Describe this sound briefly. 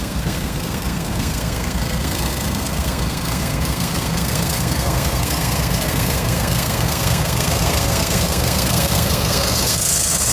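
Freight train rolling past.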